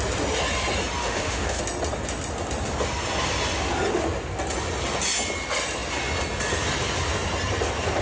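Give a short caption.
Grain hopper cars of a freight train rolling steadily past, with wheels rumbling and clacking over the rail joints.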